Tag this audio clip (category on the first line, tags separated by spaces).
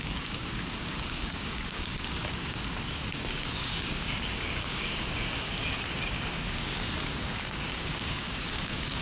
Soundscapes > Nature
artistic-intervention Dendrophone modified-soundscape natural-soundscape nature raspberry-pi sound-installation soundscape weather-data